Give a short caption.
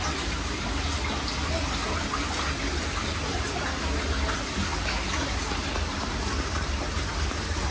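Water running and splashing steadily in a crowded turtle tank.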